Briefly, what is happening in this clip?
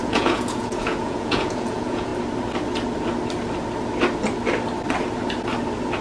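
Crunching and chewing of Takis rolled tortilla chips pressed into cheese-filled jalapeño halves.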